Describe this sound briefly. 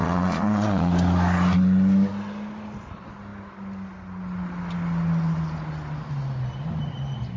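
Two Ferrari sports cars accelerating hard past one after the other. Each engine climbs steeply in pitch to a loud peak.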